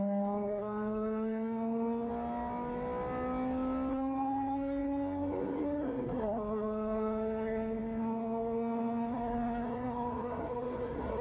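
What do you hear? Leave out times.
Renault Twingo 1.2 8v's four-cylinder engine, heard from inside the cabin, driven flat out with the revs climbing slowly.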